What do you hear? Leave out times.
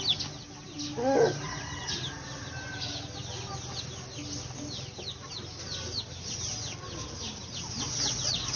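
Chickens clucking.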